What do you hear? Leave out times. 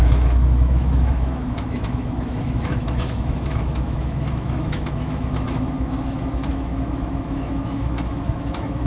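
City bus heard from inside while driving in traffic: a steady low engine rumble with a held hum.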